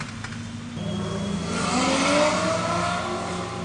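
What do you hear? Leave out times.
Supercar engines running in traffic with a steady low rumble.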